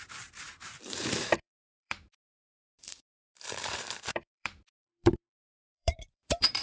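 A string of short food-prep sounds cut together with silent gaps: a lemon scrubbed with salt, gritty rubbing and crunching for about two seconds. Then a handful of separate brief scrapes and knocks as the lemon slices are handled, and a few sharp clicks near the end.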